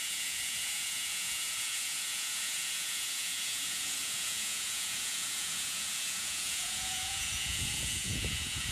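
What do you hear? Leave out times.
Steam hissing steadily and loudly from a GWR Large Prairie 2-6-2 tank locomotive, with a plume blowing from the top of its boiler, as the train departs.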